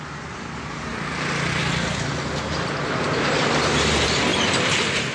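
A motor vehicle passing by, its engine and tyre noise swelling to a peak about three and a half seconds in and then fading.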